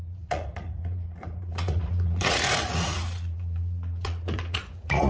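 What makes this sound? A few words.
impact wrench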